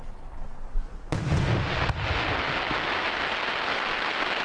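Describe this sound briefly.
5-inch aerial firework shells firing and bursting overhead: about eight sharp bangs.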